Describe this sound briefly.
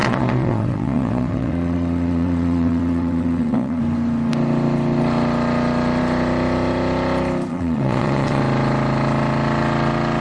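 Aston Martin V8 Vantage GT4 race car's V8 engine heard from inside the cabin, pulling hard through the gears.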